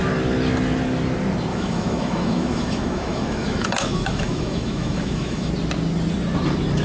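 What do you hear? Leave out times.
About seven single sharp mechanical clicks, spaced irregularly, from the trigger and rotary fire selector of a Classic Army P90 airsoft electric gun being worked by hand. They come over a steady low background hum.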